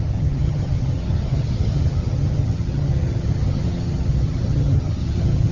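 City street ambience: a steady low rumble with no distinct events, easing briefly about four and a half seconds in.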